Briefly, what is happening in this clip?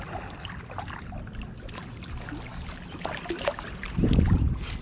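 Wind-rippled lake water lapping along a rocky shore, with a small splash as a released bluegill drops in and scattered light clicks from handling a spinning rod and reel.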